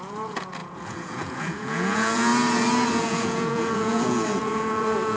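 Snowmobile engine revving up about one and a half seconds in and holding at high revs as the sled powers its way out of the water and slush. It is quieter at first.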